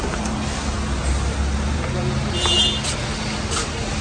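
Steady low rumble of vehicles, with faint voices in the background.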